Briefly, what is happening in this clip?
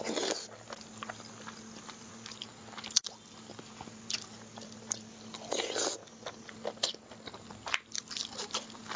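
Close-up eating sounds: chewing and biting on red-braised pork belly and rice, with wet mouth sounds and a wooden spoon and chopsticks clicking against a porcelain bowl. A steady low hum runs underneath.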